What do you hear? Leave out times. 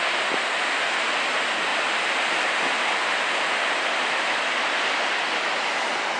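Waterfall plunging into a rocky pool: a steady roar of falling water.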